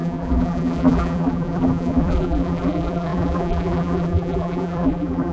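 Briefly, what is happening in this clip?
Dennis Dart SLF bus heard from inside the saloon, its engine running hard under way with a whine that climbs and drops in pitch a few times as it accelerates and changes gear. Road noise and frequent body rattles run underneath.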